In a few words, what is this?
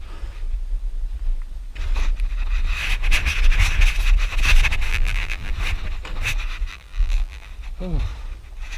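motorcycle wind noise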